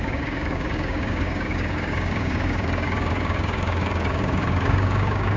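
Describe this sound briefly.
Tractor engine running while it drives a side-mounted lavender harvester through the rows, a steady mechanical din.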